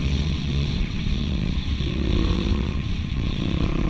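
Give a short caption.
Beta 500 dual-sport's single-cylinder four-stroke engine running through an FMF 4.1 aftermarket muffler, pitch climbing and dropping again and again as the throttle is opened and rolled off while riding.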